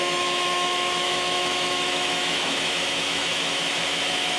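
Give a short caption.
Portable thickness planer running and planing short sipo mahogany boards, fed one after another.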